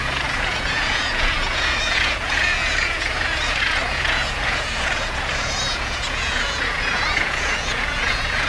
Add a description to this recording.
Gannet colony soundscape ... RSPB Bempton Cliffs ... gannet calls and flight calls ... kittiwake calls ... open lavalier mics on T bar on fishing landing net pole ... warm ... sunny morning ...